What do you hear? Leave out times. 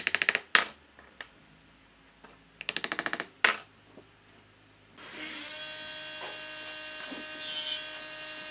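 Small wooden pegs fitted into mortises in a wooden rail: two bursts of rapid wood-on-wood rattling and tapping, each ending in a sharp knock.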